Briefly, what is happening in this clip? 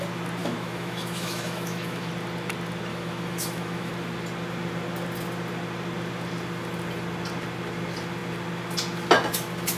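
A steady electrical hum from a kitchen appliance, made of several low fixed tones.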